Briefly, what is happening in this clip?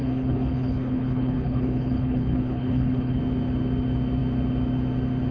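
Rotorway kit helicopter's engine and rotors heard from inside the cockpit in steady flight: a constant droning hum made of two steady low tones, with no change in pitch or power.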